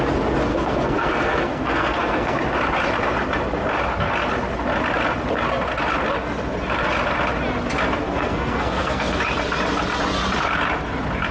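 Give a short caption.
1906 Frick steam traction engine running and moving under its own steam, a steady mechanical running noise with irregular clanks.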